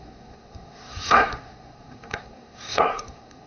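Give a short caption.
A kitchen knife cuts through a courgette onto a wooden cutting board.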